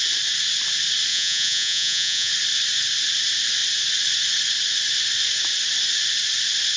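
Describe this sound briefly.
Steady, unbroken high-pitched chorus of jungle insects.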